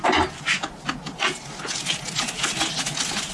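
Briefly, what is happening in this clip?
Sharp metallic clicks and knocks of hand tools on the kickstarter case cover of a Matchless G3L WD motorcycle as the cover's cap is worked off.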